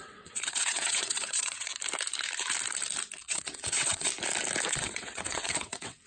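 Magic: The Gathering booster pack's foil wrapper crinkling as it is torn open by hand, starting about half a second in and stopping shortly before the end.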